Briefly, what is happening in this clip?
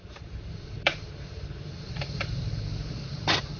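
Small screwdriver driving a screw back into the plastic end cap of an HP CE314A imaging drum unit: scattered clicks and light scraping. It ends with a few louder plastic knocks as the unit is handled and set down on the table.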